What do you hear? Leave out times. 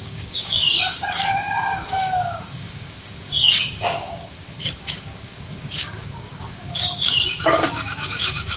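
A rooster crowing.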